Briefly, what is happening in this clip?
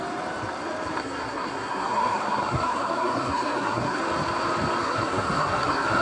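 Sur-Ron X electric dirt bike pulling away from a stop.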